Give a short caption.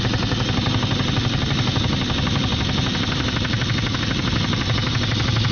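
Husky pneumatic impact wrench with a 10 mm socket running on a door-handle bolt in a car door, a continuous rapid hammering rattle.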